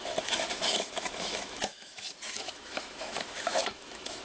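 A cardboard mug box being handled and opened by hand: rustling, scraping and small clicks, with one sharp knock about two seconds in.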